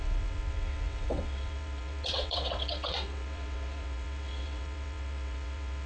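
A quick run of about six keystrokes on a computer keyboard, about two seconds in, over a steady low electrical hum.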